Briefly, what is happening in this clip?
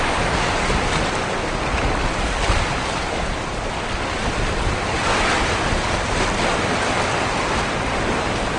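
Rushing, splashing water of a Riva 75 Perseo motor yacht's bow spray and wake running at speed, with wind rumbling on the microphone. The hiss of the water swells and eases several times.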